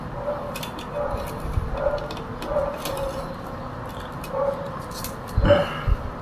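Thin split-bamboo strips clicking and ticking softly as they are laid over and under each other, weaving the base of a bamboo fish basket, with one louder knock near the end.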